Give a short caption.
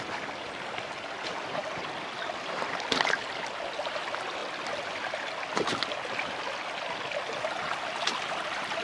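Shallow snowmelt stream running over stones and pebbles, a steady rush of water.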